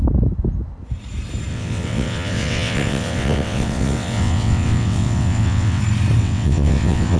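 Wind buffeting the microphone, then from about a second and a half in the steady low drone of approaching BNSF diesel locomotives, with a hiss over it; the wind buffets come back near the end.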